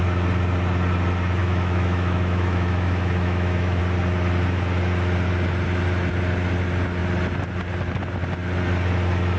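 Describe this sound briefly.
Cessna 172's piston engine and propeller in flight, a loud steady drone heard inside the cabin.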